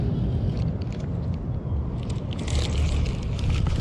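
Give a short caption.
Muffled rubbing and handling noise on a chest-mounted action camera while a spinning reel is worked.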